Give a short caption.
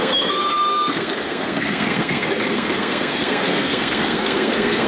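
A miniature steam railway train running along the track, heard from the carriages: a steady running noise of wheels on rail.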